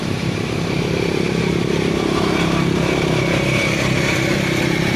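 A motor vehicle's engine running steadily, with a thin whine above its hum, growing a little louder about halfway through.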